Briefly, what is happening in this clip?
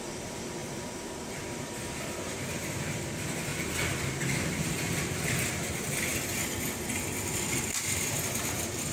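Cash register paper roll slitting and rewinding machine running with a steady hum and a thin whine.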